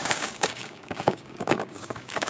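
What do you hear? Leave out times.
Plastic shrink wrap and wrapper crinkling and tearing as a sealed box of trading cards is unwrapped and opened by hand.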